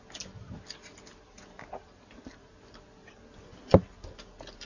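Close-up eating sounds: mouth clicks and chewing as grilled chicken and rice are eaten by hand. There is one sharp knock about four seconds in.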